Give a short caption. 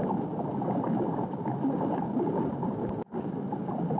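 Underwater ambience: a steady watery rush with gurgling and fine crackle.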